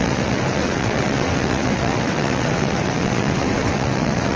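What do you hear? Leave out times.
Floodwater pouring through a dam's open spillway gates and churning in the river below: a loud, steady rush of water with no letup.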